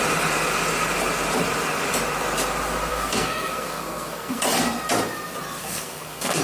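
Plastic rear cabinet of a CRT television being worked loose and pulled off: a few knocks and scrapes of plastic, the loudest a cluster about four and a half seconds in and another at seven.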